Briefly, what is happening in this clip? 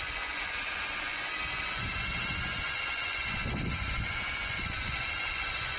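Electric rotary polisher running with a foam pad pressed on a plastic headlight lens, polishing out the haze. Its steady motor whine wavers slightly in pitch under the changing pressure.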